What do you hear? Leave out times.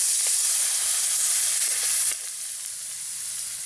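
Spices and salt frying in hot oil in a steel kadai, with a few sharp clicks of a spoon against the pan.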